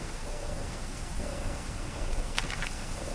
Saint-Samson-de-la-Roque, France - Risle river
The very very quiet Risle river. At the backyard, the bird is a european turtle dove.